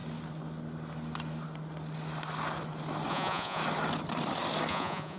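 Ski edges scraping and hissing on hard-packed race snow as a giant slalom skier carves past, swelling from about halfway and fading near the end, with a few sharp clicks, over a steady low hum.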